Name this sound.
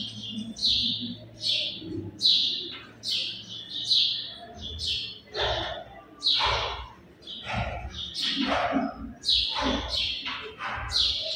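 whiteboard marker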